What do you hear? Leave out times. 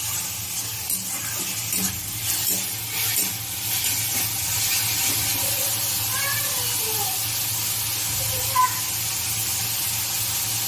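Leafy greens with garlic and green chillies sizzling steadily in hot oil in a metal kadai, stirred with a metal spatula that scrapes the pan and clacks against it several times.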